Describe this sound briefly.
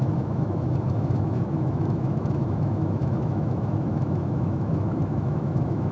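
Steady cabin noise of a Lufthansa Boeing 747-8 in flight, heard inside the economy cabin: the low, even rush of airflow and its GE GEnx-2B turbofan engines, with no change through the whole stretch.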